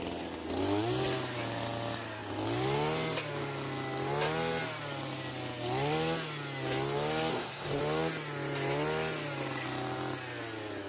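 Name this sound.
brush cutter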